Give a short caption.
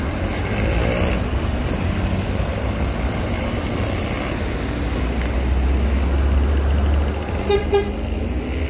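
Busy road traffic.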